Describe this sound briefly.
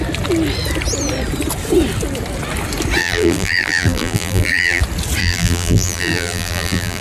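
A mixed flock of gulls and feral pigeons at a feeding spot.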